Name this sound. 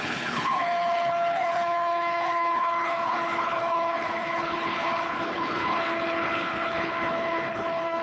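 siren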